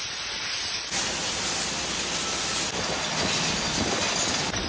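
Glass bottle factory machinery running: a loud, steady mechanical din with hiss, which changes abruptly about a second in and again about three seconds in.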